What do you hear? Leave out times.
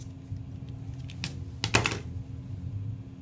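Light clicks and taps of small metal tattoo-machine parts and a small hex tool being handled.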